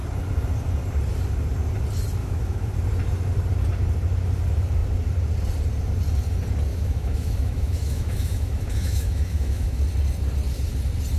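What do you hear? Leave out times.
Container freight train's flatcars rolling past steadily: a heavy low rumble with scattered clicks of the wheels over the rail joints.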